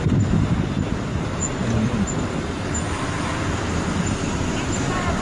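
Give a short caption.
Road traffic ambience: cars running and passing close by, with indistinct voices of people nearby.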